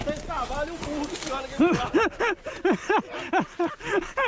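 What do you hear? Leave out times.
Men's voices.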